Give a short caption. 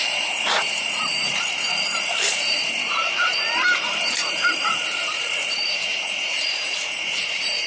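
Evening insect chorus.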